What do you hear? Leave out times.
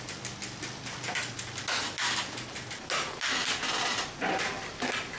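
Bicycle gear shifting on a Salsa Fargo.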